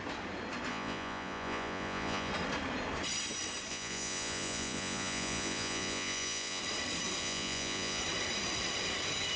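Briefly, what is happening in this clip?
Steel wheels of a steam locomotive squealing on tight curved track as it eases slowly through the station pointwork. A low rumble and clatter of wheels over the rail joints comes first.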